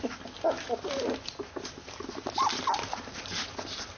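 A young puppy gives short whimpers in two brief bursts as it roots with its muzzle into a cat's fur. This is the nuzzling, teat-seeking rooting of an orphaned pup. Newspaper rustles under its paws.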